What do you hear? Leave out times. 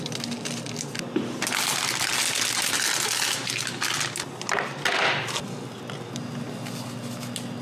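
Foil seasoning packets crinkling as they are torn and shaken out over dry instant ramen noodles, in several bursts of rustling and small clicks.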